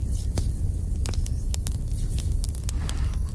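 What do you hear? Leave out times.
Small kitchen handling sounds.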